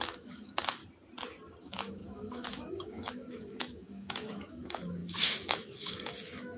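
Dry raw basmati rice being crunched between the teeth, with sharp cracks roughly every half second. About four and a half seconds in there is a louder rustling rasp as a plastic spoon scoops through the dry grains in a metal bowl.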